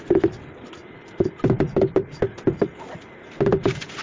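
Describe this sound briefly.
Knocking on a large ceramic wall tile as it is set into place.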